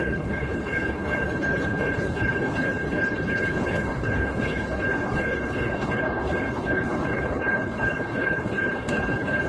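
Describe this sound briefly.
Freight train of tank cars rolling past: a steady rumble and rattle of steel wheels on the rails. Over it, a grade-crossing warning bell rings in quick, even strokes.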